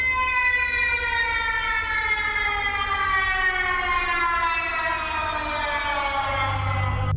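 A siren: one steady tone that holds for about a second, then slowly slides down in pitch like a siren winding down, and cuts off abruptly near the end. A low rumble runs underneath and grows louder just before the cut-off.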